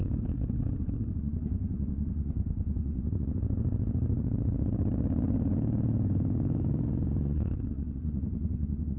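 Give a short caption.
Triumph Scrambler 1200 XC's 1200 cc parallel-twin engine running under way at low city speeds.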